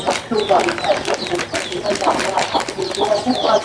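Chickens clucking, a busy run of short, overlapping calls.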